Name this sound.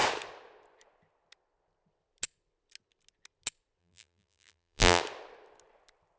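revolver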